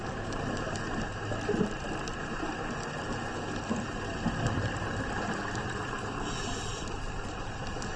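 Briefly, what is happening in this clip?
Underwater recording with a steady rush of water and fine crackling, and a scuba diver's regulator breathing.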